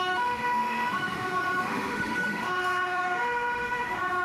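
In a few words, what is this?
siren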